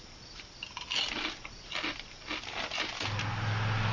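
A person crunching and chewing a kettle-cooked potato chip, with a few sharp crunches after about a second. Near the end a steady low hum begins and becomes the loudest sound.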